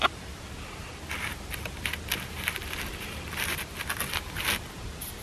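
A knife sawing through the crust of a bread roll: a run of short scratchy strokes, about three a second, that stops about four and a half seconds in.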